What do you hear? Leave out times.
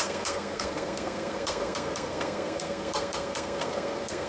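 Channel selector knob of a 1981 JWR M2 CB radio clicking through its detents as it is turned, a run of uneven faint clicks. A faint steady tone sits underneath.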